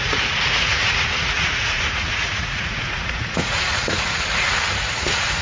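Lamb pieces and onions sizzling steadily as they fry in a large Finnish wilderness pan over a campfire, stirred with a wooden spatula. A few light clicks come through the sizzle.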